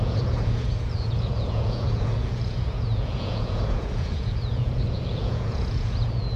The first bird to sing this morning is a distant skylark.
Brandenburg, Deutschland